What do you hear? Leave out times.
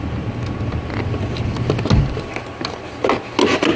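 Scattered small clicks and taps of metal pliers against plastic as a micro fuse is pushed back into a car's dashboard fuse box.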